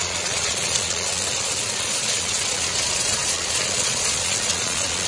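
Tomato, onion and garlic sofrito sizzling steadily in oil in a frying pan.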